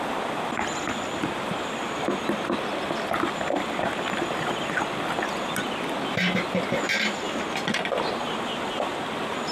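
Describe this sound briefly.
Steady rush of a river.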